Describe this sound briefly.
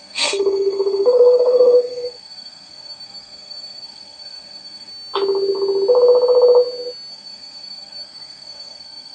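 Phone call ringing while it waits to be answered.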